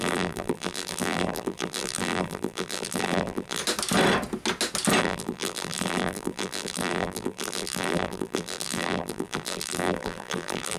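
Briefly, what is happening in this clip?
Metal shaper taking cutting strokes along the rough chain-drilled edge of a metal plate.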